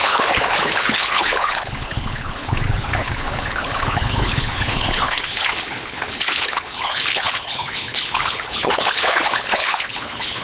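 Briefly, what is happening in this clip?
Water trickling and splashing, with many short splashes throughout.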